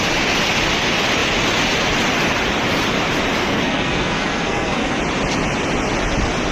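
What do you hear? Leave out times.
Steady rushing of a fast-flowing mountain stream.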